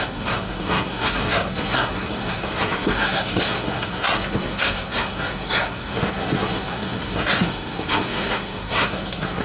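Small dogs, miniature dachshunds and cocker spaniels, panting as they play-wrestle together, with many short irregular sounds; one is louder about four seconds in.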